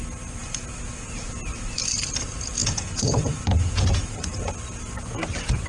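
Scattered thumps and knocks on a bass boat's deck as a bass is lifted from the water and brought aboard by hand. The loudest come about three and a half seconds in, with two more near the end.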